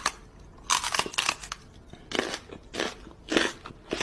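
A dog chewing crunchy food taken from a hand, with a string of sharp crunches about every half second.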